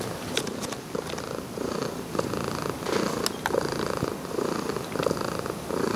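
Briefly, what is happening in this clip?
A domestic cat purring close up while being stroked, the purr swelling and easing in a steady rhythm with each breath. A few sharp clicks cut through it.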